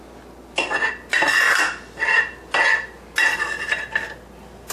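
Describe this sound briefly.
A spoon clinking and scraping against a frying pan in runs of quick taps with short pauses, as ham and pepper filling is scooped out of the pan.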